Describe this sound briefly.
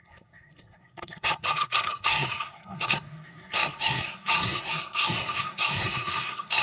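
Motorised sewing machine stitching fabric.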